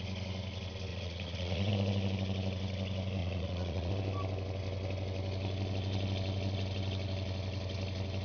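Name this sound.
car engine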